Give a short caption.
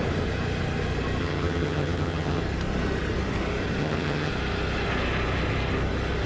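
Quad bike (ATV) engine running steadily while riding, a constant low drone with no breaks.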